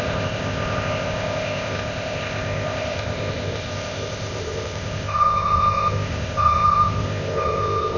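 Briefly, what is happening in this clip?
Caterpillar 256C skid steer loader's diesel engine running as the machine is driven and turned, its engine speed rising and falling.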